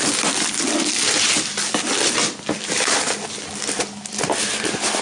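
Plastic shrink wrap crinkling and crackling as it is pulled off a cardboard box, with a few sharp clicks scattered through.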